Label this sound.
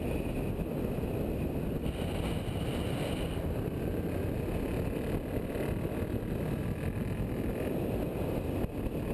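motorcycle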